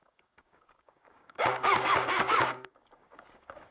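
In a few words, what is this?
airsoft gun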